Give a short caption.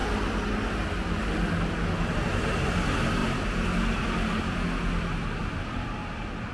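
City street traffic: a motor vehicle passes close by.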